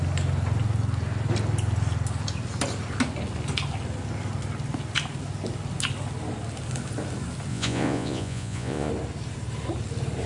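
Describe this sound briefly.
Scattered light clicks of snail shells being handled and picked at over a grill, over a steady low rumble.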